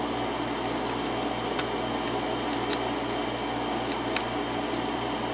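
Lock pick working the serrated pins of a Kwikset six-pin pin-tumbler cylinder: a handful of faint, scattered metal clicks, the loudest about four and a half seconds in, over a steady background hum.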